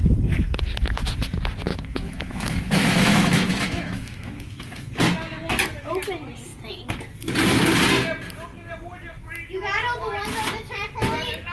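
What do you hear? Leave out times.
Indistinct voices of people talking outdoors.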